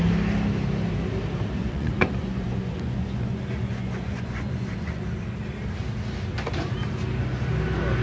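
Steady low hum of an engine running, with a single sharp click about two seconds in.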